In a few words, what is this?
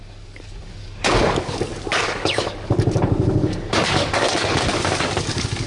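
gunfire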